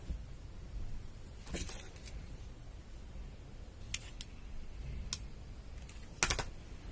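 Hands handling small craft items on a tabletop: a soft rustle about one and a half seconds in, then a few short, sharp clicks and taps, the loudest near the end.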